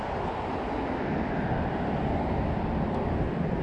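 Steady rumble of traffic on the highway bridge overhead, an even low noise with no breaks.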